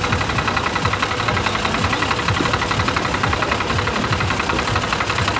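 An engine idling steadily, with a fast, even pulse.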